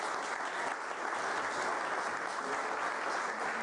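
A small crowd applauding, steady sustained clapping in a large room.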